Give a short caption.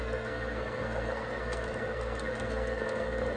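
A tow truck's engine running steadily during a winch recovery.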